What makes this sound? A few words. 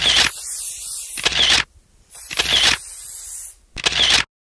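spray can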